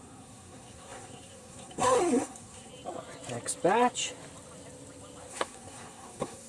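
Two short vocal sounds with falling pitch, about one and a half seconds in and again about three and a half seconds in, over a steady faint hum. A few light clicks are scattered between them.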